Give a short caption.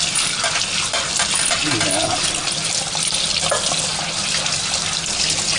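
Tap water running steadily into a sink while a rusty steel lantern burner frame is scrubbed under the stream, with sharp clicks and knocks of metal now and then.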